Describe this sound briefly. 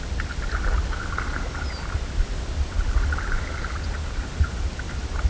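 Kayak paddle strokes dipping and dripping in calm creek water, coming in two soft stretches, over a steady low rumble of wind on the microphone.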